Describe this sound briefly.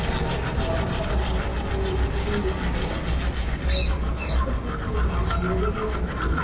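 Manual toothbrush scrubbing teeth through a mouthful of toothpaste foam: rapid, steady back-and-forth rubbing strokes.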